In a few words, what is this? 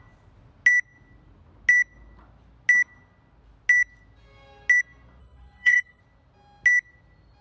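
gym timer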